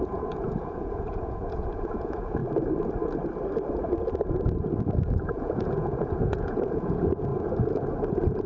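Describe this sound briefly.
Muffled underwater noise picked up by a camera in its housing.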